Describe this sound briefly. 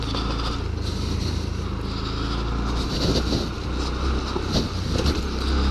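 Honda Grom's small single-cylinder four-stroke engine running under throttle, its revs rising and falling, with wind noise on the helmet microphone and scattered knocks.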